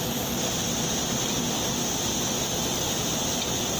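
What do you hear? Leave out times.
Tractor-driven wheat thresher running steadily as wheat straw is hand-fed into its auger intake, threshing the last of the crop. The noise is loud and even, with a steady high whine over it.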